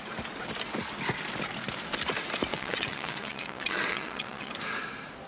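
Running footsteps on sand: irregular footfalls over a steady hiss of wind, with a louder rush of wind about two-thirds of the way through.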